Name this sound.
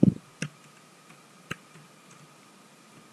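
keyboard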